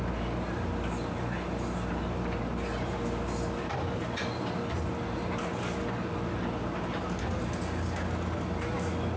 Catalpa Ave, Flushing, NY, USA - Tina's Laundromat
Laundromat ambience in Ridgewood, Queens.
United States, 6 March 2022